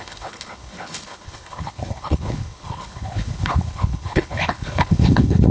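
A young Rottweiler worrying an old car tyre: a run of dull thumps, scuffs and sharp clicks that grows louder, loudest in a dense low burst near the end.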